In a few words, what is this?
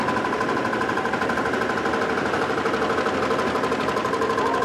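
tractor engine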